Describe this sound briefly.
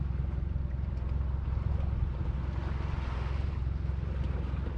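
Wind rumbling on the microphone and waves slapping against a small boat's hull on open water.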